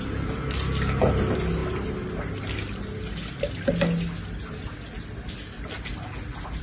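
Running water pouring over a skinned broiler chicken as it is rinsed by hand, splashing and dripping onto a stone slab.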